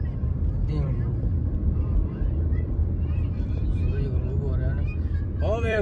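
Steady low rumble of a moving car's road and engine noise heard inside the cabin. Voices talk over it now and then, loudest near the end.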